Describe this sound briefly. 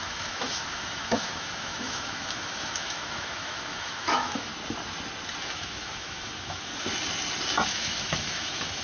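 Chopped leafy greens sizzling in a black iron pan over a wood fire, a steady hiss with scattered light clicks and knocks.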